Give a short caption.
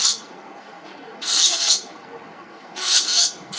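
Barn swallow nestlings begging at a feeding, a rapid raspy chorus of calls.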